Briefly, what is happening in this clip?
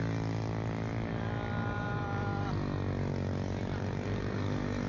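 Racing motorcycle engine running with wind rushing over the microphone.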